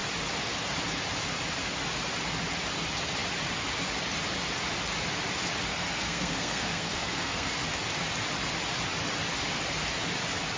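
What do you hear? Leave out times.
Steady rain falling in a forest, an even hiss with no breaks.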